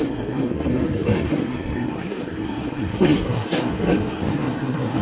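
Indian Railways passenger train's blue coaches rolling out of the station as the express departs: a steady wheel-and-rail rumble with a few sharp clacks over rail joints a little past three and four seconds in.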